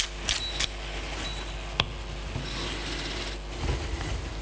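Food preparation at a counter: a quick run of sharp clicks, about three a second, stops a little over half a second in. A lone click and a short hiss follow while raw chicken breasts are seasoned and turned over on a plastic cutting board.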